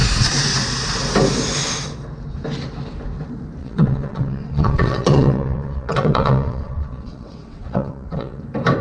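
Hand-tightening a threaded high-pressure switch onto its Schrader-valve fitting on an A/C condenser. A brief hiss lasts about two seconds near the start, then scattered metallic clicks and knocks from the wrench and fitting.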